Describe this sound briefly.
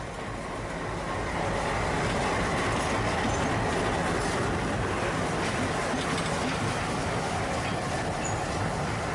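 Indian Railways WDM-3A diesel locomotive passing close by, its engine running with the clatter of its wheels over the rail joints.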